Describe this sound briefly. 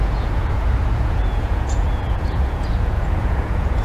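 A bird giving short, high, falling chirps several times, over a steady low rumble.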